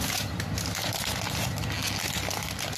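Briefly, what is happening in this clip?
A thin plastic carrier bag and a paper burger wrapper being crinkled and rustled by hand as the burger is unwrapped.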